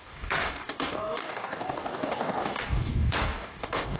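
Skateboard on a ledge-and-stairs spot: a sharp crack of the tail popping, then a run of loud clacks and slams as the board and wheels hit the granite ledge and the ground, with the wheels rolling over the paving stones in between.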